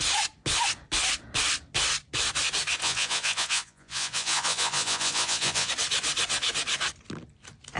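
Nail buffer block rubbing back and forth over embossed 70 micron aluminium metal tape, buffing the colour off the raised pattern. There are a few slower strokes first, then quick even strokes with a brief pause about halfway, stopping shortly before the end.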